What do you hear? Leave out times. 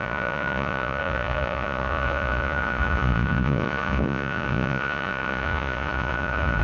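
Boeing C-17 Globemaster III's four Pratt & Whitney F117 turbofans idling with a steady whine while the aircraft holds on the runway before take-off power.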